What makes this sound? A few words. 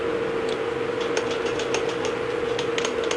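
angle grinder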